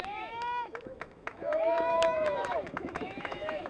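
Spectators shouting and cheering in long, high-pitched calls, the loudest held for about a second midway, with scattered claps.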